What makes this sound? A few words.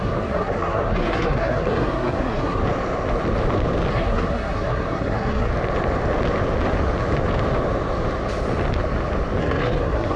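wind noise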